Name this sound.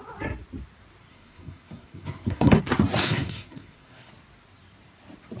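cat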